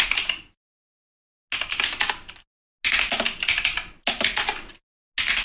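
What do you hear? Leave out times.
Typing on a computer keyboard: bursts of loud key clicks with short pauses between them, each pause dropping to dead silence.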